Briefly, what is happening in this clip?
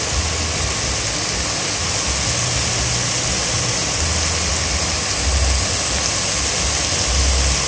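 Beef and lemongrass sizzling as they fry in an aluminium pot.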